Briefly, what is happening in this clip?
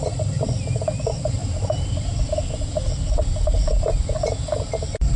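Frogs and insects calling in a rapid, ticking chorus over a steady high insect drone, with low wind rumble on the microphone.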